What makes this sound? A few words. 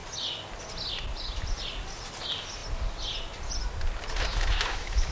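bird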